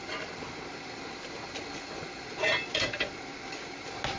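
Metal tongs and a flat spatula scraping and clicking on an iron tava as a roti is laid on it and turned: a short scraping rattle a little after halfway, a light click, then one sharp metallic click near the end, over a faint steady hiss.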